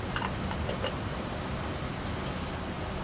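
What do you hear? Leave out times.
Steady rush of rain falling in the forest.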